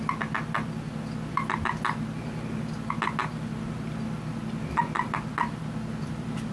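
A handled male toad giving short chirping release calls: four quick bursts of two to five pulses, about one to two seconds apart. This is the call a male toad makes when gripped, a signal to let go.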